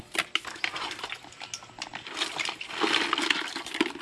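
Scattered clicks and knocks of crab shells and a knife being handled on a wooden board. Past halfway there is a denser clatter, crab shells shifting in a plastic bucket as a hand rummages among them.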